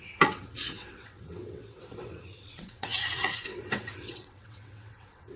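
A metal ladle clinking and scraping against a stainless steel pot as chickpea curry is scooped out: a sharp clink under half a second in, another just after, and a longer scrape a little past halfway, over a faint steady low hum.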